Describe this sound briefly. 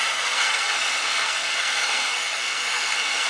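Propane hand torch burning with a steady hiss, its flame heating the tip of a steel screwdriver to harden it.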